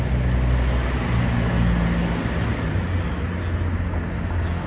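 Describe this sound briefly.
Road traffic.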